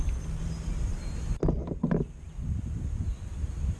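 A single sharp knock about one and a half seconds in, followed by two fainter ones, over a low rumble of wind on the microphone.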